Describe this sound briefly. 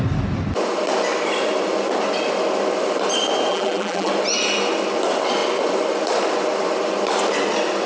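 Volleyball rally in a gym hall: sharp knocks of the ball being hit, with brief high shoe squeaks on the court floor.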